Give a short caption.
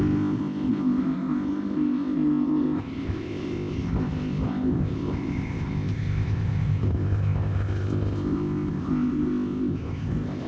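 Two-stroke motocross bike engine heard from a helmet-mounted camera, revving hard and falling back again and again as the rider works the throttle and shifts around the track, with short drops in level where the throttle is chopped.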